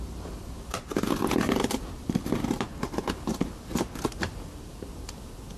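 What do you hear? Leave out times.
A knife cutting and scraping along the packing tape of a cardboard box, with scattered taps, scrapes and paper rustles.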